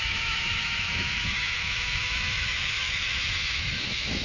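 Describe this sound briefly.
Zipline trolley running fast along the steel cable.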